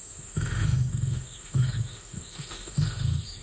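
Lion giving three deep grunting roars about a second apart, the first the longest, with birds chirping faintly behind.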